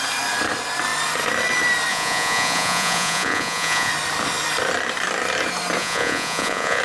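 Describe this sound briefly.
Electric hand mixer running steadily, its twin beaters churning thick Nutella and cream cheese mixture and scraping and rattling against the stainless steel bowl.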